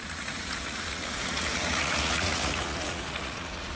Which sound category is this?
Sound effects > Vehicles